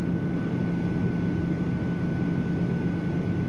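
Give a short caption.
Steady cabin noise of a Boeing 737-800 in flight, heard from a window seat over the wing: the rush of airflow and the hum of its CFM56-7B turbofan engines, a low drone with a faint steady whistle above it, unchanging throughout.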